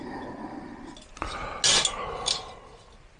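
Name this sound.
shelving foot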